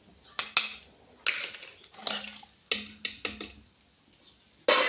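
Metal ladle knocking and scraping against a steel cooking pot while sago in water is stirred: a string of short clinks and knocks, with a louder, longer clatter near the end.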